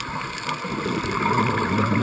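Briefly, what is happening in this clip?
Scuba diver breathing through a regulator, about five breaths: each a short hiss alternating with a bubbly exhalation stream carrying a low wavering tone. The breathing is shaky from the diver shivering with cold.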